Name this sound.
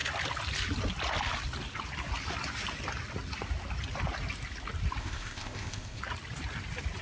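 water splashing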